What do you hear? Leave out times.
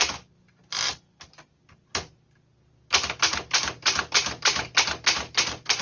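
1927 Underwood Standard 4-bank portable typewriter being typed on.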